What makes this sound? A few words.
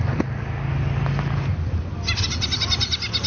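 leafbird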